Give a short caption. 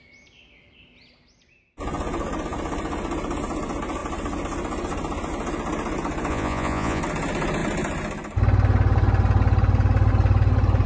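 Engine running steadily, in several stretches cut together.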